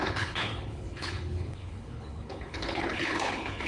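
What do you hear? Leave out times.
Hand-cranked steel pasta machine working a sheet of dough through its rollers, with soft, irregular clicks and knocks from the crank and frame.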